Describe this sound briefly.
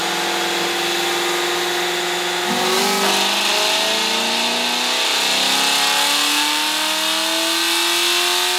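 2018 Camaro SS's 6.2-litre LT1 V8, fitted with long-tube headers, an X-pipe and the stock NPP exhaust, running a full-throttle pull on a chassis dyno.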